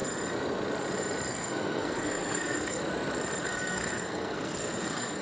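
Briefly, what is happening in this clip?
Electric hammer drill pounding into a concrete floor, running continuously with a steady high-pitched whine over the hammering.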